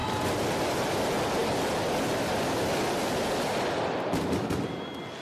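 Firework display's closing barrage: a dense, loud, continuous rattle of overlapping firecracker bangs that thins out about four seconds in to a few last separate bangs and then dies away.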